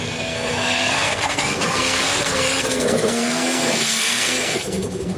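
Toyota Land Cruiser engine pulling hard up a sand dune with a steady, slightly wavering note, over the hiss of sand thrown up by the spinning tyres. The sand hiss drops away about five seconds in.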